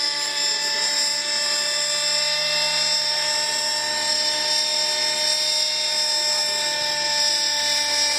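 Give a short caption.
Robbe Moskito Sport radio-controlled helicopter's Novarossi 50H 8.4 cc two-stroke glow engine running at steady, high revs, a high-pitched buzz that holds one pitch throughout.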